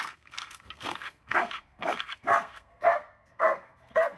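German Shepherd dog barking in excited play at a wooden board it is attacking: a steady run of short barks, about two a second.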